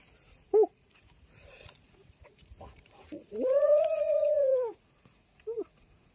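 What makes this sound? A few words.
human voice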